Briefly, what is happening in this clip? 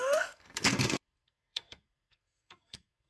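Plastic dolls and toy furniture being handled: a few light, separate clicks and taps.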